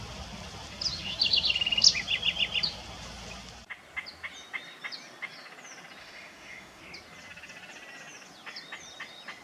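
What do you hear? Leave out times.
Southern house wren singing: three loud phrases, each ending in a fast trill, over a low steady rumble.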